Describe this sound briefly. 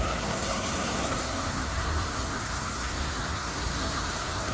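Homemade mini water pump running.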